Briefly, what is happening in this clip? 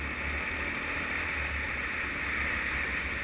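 Wind noise on the camera's microphone over a Suzuki DR-Z motorcycle's single-cylinder engine running on the move.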